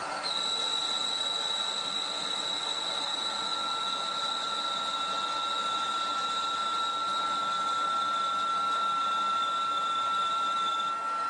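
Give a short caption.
CXF-W40 CNC turning-and-milling lathe running a cut: a steady high-pitched machine whine over the hiss of coolant spray.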